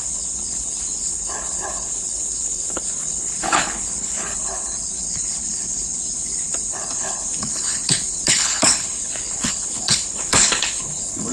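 Steady high chirring of a night cricket chorus, with a handful of sharp knocks about two-thirds of the way in. The sound cuts off abruptly near the end.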